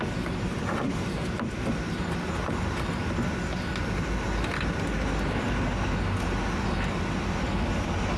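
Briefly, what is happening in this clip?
Scattered clicks, taps and rubbing as a wire wrapped on a flathead screwdriver is worked through a rubber wiring boot under a truck's dashboard, over a steady low rumble.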